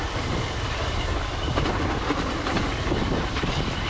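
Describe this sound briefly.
Honda CRF150L's single-cylinder four-stroke engine running as the dirt bike rides along a rutted dirt trail: a steady low rumble with frequent small knocks from the rough ground.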